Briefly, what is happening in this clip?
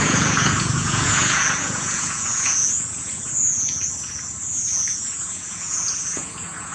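Insects droning steadily in a high-pitched chorus that wavers gently in pitch.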